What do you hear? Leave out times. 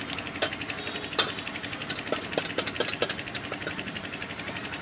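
A steady low engine-like hum under irregular clicks and knocks from a wooden idiyappam press and metal pots.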